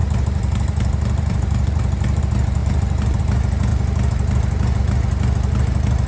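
Harley-Davidson 2001 Sportster 1200S's air-cooled V-twin idling steadily through its stock mufflers, freshly started with the choke on. The engine sound cuts off abruptly near the end.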